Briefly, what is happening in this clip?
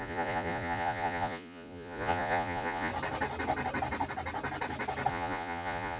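Small wooden pendant being worked by hand with a file: a steady scratchy rasping of rapid short strokes.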